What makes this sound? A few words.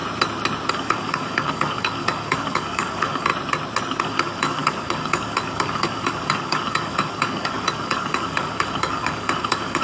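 Stirling engine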